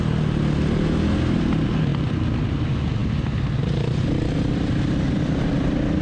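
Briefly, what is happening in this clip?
Dirt bike engines running at road speed during wheelies, the throttle rising and falling so the engine note shifts up and down.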